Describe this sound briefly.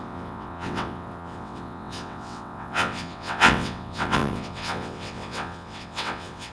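Hand-pumped hydraulic engine hoist lifting a small-block Chevy V8 out of the engine bay: irregular clicks and clanks from the hoist and the hanging engine.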